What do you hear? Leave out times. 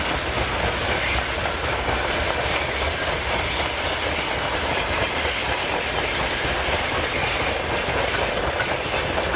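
A long freight train of open gondola wagons rolling past, with a steady rumble of wheels on rail and a clickety-clack over the rail joints.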